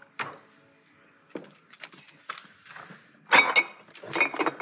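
Glass jars and bottles clinking against each other in a crate: a few scattered clinks, then a loud rattle of glass about three and a half seconds in as the crate is lifted.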